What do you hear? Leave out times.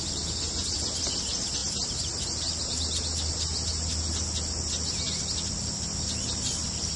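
Steady, high-pitched insect chorus that never lets up.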